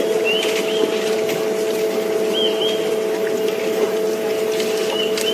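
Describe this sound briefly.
Elephants browsing on bush branches, with scattered snaps and rustles of twigs.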